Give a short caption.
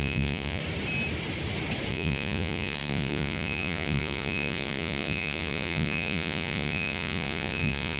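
Inside a vehicle driving slowly on wet streets: steady engine and road rumble with tyre noise. Several sharp knocks and rattles from the body are heard at irregular moments.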